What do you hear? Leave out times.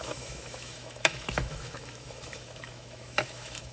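Wooden spoon stirring chicken and vegetables in a metal pot, with irregular knocks and scrapes of the spoon against the pot over a soft cooking hiss and a steady low hum.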